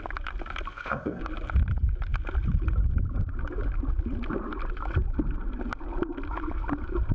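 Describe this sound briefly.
Muffled underwater water noise picked up by a submerged camera: constant gurgling and a low rumble of water moving around it.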